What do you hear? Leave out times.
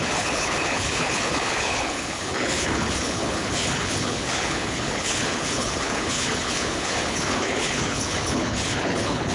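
Automated candle-refill production line running: a conveyor carrying plastic cups, with a steady mechanical noise and frequent clicks and knocks.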